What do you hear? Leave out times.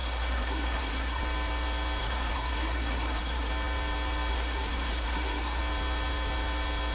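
Steady electrical mains hum, a low buzz made of many even tones.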